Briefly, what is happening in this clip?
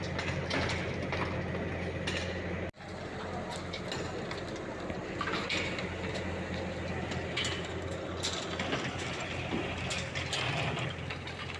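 Truck-mounted aerial lift's engine running steadily during demolition of an earthquake-cracked masonry wall, with repeated sharp knocks, cracks and clatter of masonry being broken and debris falling.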